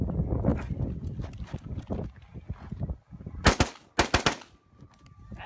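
Two quick strings of gunshots about three and a half seconds in, several shots in each, the strings half a second apart, after a stretch of busier, fainter clatter.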